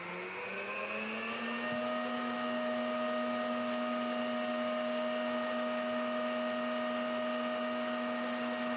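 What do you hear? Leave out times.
Emsan stand mixer motor starting up.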